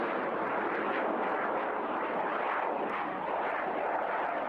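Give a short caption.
Steady, loud jet noise from a de Havilland Sea Vixen's twin Rolls-Royce Avon turbojets as it flies a display pass.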